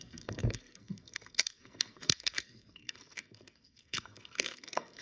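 Crinkly toy wrapping being peeled and torn off a small L.O.L. Surprise capsule by hand: an irregular run of sharp crackles and short rips.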